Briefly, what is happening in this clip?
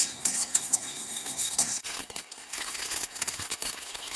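Wire whisk scraping and clinking against the sides and bottom of a stainless-steel saucepan, beating pieces of butter one at a time into a cream and lemon sauce.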